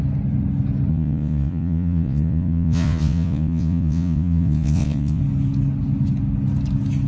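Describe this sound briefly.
Sphynx mother cat purring in a steady low drone while nursing her newborn kittens, with a few brief scratchy rustles over it.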